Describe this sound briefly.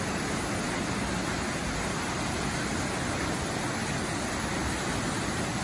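Waterfall plunging into a rock pool, a steady rush of water.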